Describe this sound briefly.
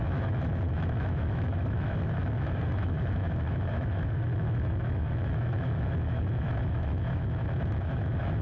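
APBA 5-litre inboard racing hydroplane's V8 engine running loud and steady at a constant pace, heard from the open cockpit, with no rise or fall in revs.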